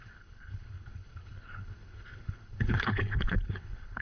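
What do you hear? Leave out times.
Snorkeler breathing through a snorkel tube with honking, wheezy breaths, heard through a waterproof action camera at the water's surface.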